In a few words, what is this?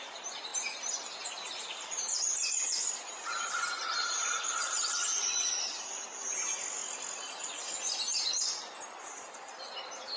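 bird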